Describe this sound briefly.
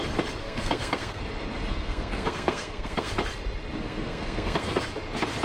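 Koki container wagons of a long freight train rolling steadily past, their wheels clicking and knocking over the rail joints in a rapid, continuous clickety-clack.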